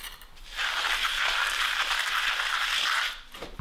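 Scrubbing a concrete floor by hand: a steady scraping rub that starts just under a second in and stops shortly before the end.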